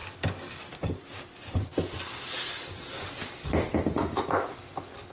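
Irregular light knocks and taps of a wooden plaque being handled and screwed against the wooden wall of a cabinet, with a closer run of taps about four seconds in.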